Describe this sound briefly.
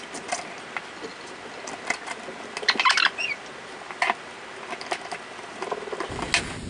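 Hands fitting a gimbal plate onto quadcopter landing-gear legs: scattered small clicks, taps and rattles of the plate, frame and small parts.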